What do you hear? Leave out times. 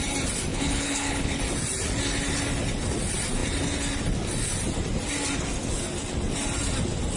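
Metal lathe turning a submersible pump impeller while the cutting tool trims its rim: loud, steady machine running noise.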